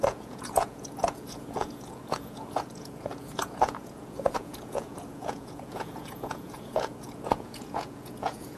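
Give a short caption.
Close-miked chewing of seafood.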